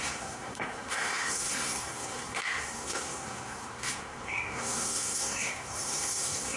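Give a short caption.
A bamboo floorboard longbow is drawn and let down on a tillering board by a rope: faint rubbing and scraping with a few sharp clicks.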